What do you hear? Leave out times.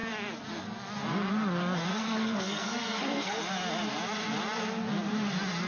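Several 85cc two-stroke motocross bikes racing together, their engines revving up and down as the riders shift and corner, with many engine notes overlapping.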